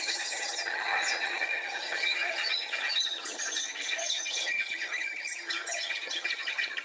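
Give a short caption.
Dense chorus of many songbirds singing and chirping at once, with overlapping trills and quick repeated notes and a lower short call recurring now and then.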